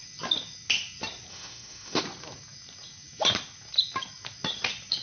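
Badminton rally: rackets striking the shuttlecock in a string of sharp, irregular cracks, about ten in all, mixed with players' feet on the court. A steady high insect drone, typical of crickets, runs underneath.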